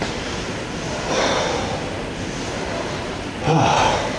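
A man breathing hard, winded from a set of jumps: a long exhale about one and a half seconds in, then a louder, gruff exhale near the end.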